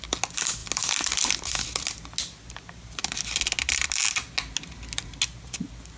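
Plastic trading-card pack wrapper crinkling and crackling as fingers bend and handle it, with a run of sharp crackles in the first second and a half and another rustle about four seconds in.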